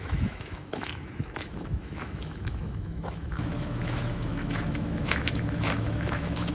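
Footsteps on loose gravel, irregular steps throughout. About halfway, a steady low hum joins them.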